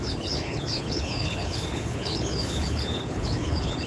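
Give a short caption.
Starling (jalak) singing in full voice: a busy run of short, quick chirps and whistles, over a steady low background rumble.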